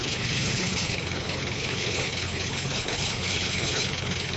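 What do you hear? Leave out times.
Land Rover Series engine idling steadily, heard from inside the cab.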